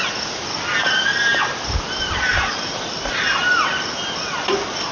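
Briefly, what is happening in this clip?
Elk cows and calves chirping and mewing: many short, high calls that rise and fall, overlapping one another.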